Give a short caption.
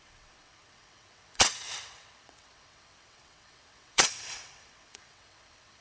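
Five suppressed 9mm shots from an HK SP5 with an Omega 9K suppressor, firing 150-grain subsonic rounds.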